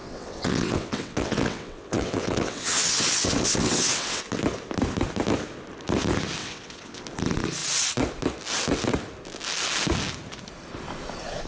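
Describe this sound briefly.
Consumer firework barrage cakes firing in rapid succession.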